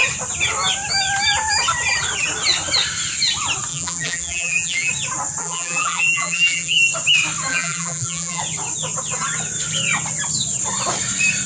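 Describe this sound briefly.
A free-range flock of chickens and turkeys calling.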